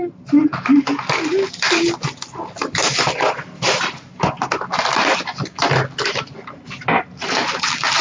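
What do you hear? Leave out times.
Upper Deck SP Authentic hockey card packs being torn open by hand: wrappers crinkling and tearing in a long run of short rustling bursts, with the cards handled in between.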